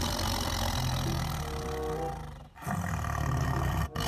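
Tiger growling in two long, deep bouts, with a short break a little past halfway.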